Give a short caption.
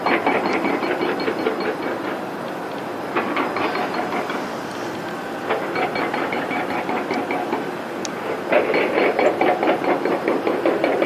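A cat licking paste from a squeeze-tube treat.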